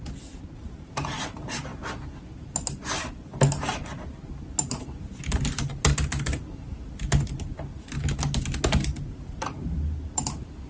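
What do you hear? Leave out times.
Typing on a laptop keyboard: quiet key clicks in irregular quick runs with short pauses between.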